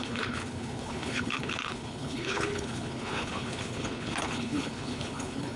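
A leather wallet being handled, its pockets and flaps flexed and brushed by fingers in light rustles and small taps. A sharper click comes about one and a half seconds in and another about four seconds in.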